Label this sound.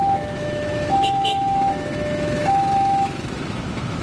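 crossing alarm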